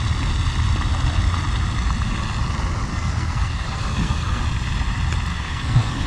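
Wind rumbling on the microphone over a steady hiss of splashing water from a pond fountain, with a small knock about five and a half seconds in.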